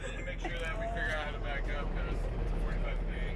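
Charter bus engine and road noise droning steadily inside the passenger cabin, with several passengers talking over it.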